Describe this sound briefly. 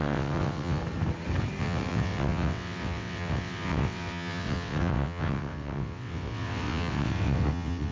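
2006 Ski-Doo GSX 600 snowmobile's two-stroke engine.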